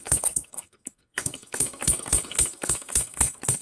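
Engine DIY three-stroke model gasoline engine with 12V buzz coil ignition running, firing in an even string of sharp pops about four a second. It misses for about half a second near half a second in, then catches and picks up again.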